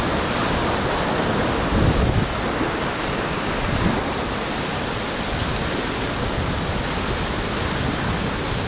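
Fast whitewater rushing and churning around an inflatable kayak in a big-water rapid, a steady loud roar of moving water with a few louder splashing surges, and wind buffeting the microphone.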